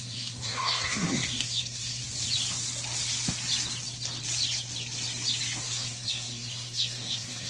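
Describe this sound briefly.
Garden hose spraying water onto a horse's soapy coat, a steady hiss with the patter of splashing droplets, as the shampoo is rinsed off, over a steady low hum.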